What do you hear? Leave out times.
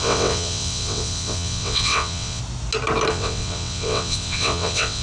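Scattered metal clinks and clanks of a pipe wrench being set and adjusted on the fitting of an old hydraulic cylinder, in several short clusters of a few knocks each.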